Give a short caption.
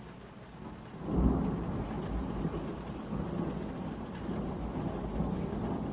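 Thunder.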